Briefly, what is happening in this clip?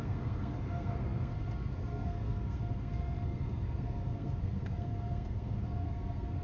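Boeing 787-9's jet engines heard from inside the cabin, spooling up to takeoff thrust.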